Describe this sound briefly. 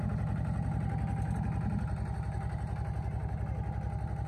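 A vehicle engine running steadily, a low, even drone with a faint steady whine above it.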